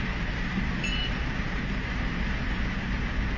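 A steady low engine rumble heard from inside a vehicle, with a short click about half a second in and a louder one near the end.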